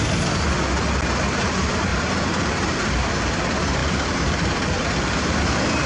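Truck engines running: a steady, dense noise with a heavy low end and no horn or other distinct event.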